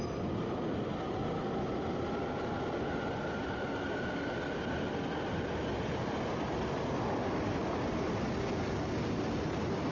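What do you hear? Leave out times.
An EH500 electric locomotive and its long container freight train pass at speed, with a continuous loud rumble and clatter of wheels on the rails.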